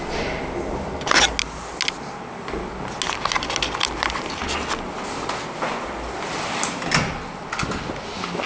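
Handling noise from a handheld camera being moved about: rubbing and rustling with a low rumble, broken by sharp clicks and knocks, three close together about one and a half seconds in and a cluster a second or two later.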